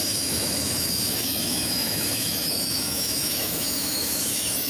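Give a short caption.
Intermodal freight train cars rolling past: a steady, loud rumble of wheels on rail, with high-pitched wheel squeal running over it.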